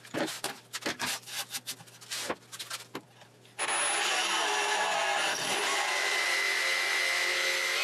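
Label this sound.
jigsaw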